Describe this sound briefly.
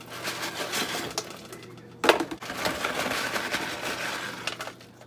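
Waffle fries being tipped out of a paper fry carton onto a metal baking sheet: rustling of the paper and fries sliding and scraping on the pan, broken by three sharp knocks.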